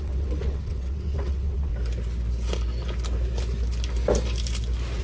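Soft rustling and crinkling of a plastic piping bag of frosting being squeezed and twisted in the hands, over a low steady hum. About four seconds in there is one sharp knock as a paper drink cup is set down on the table.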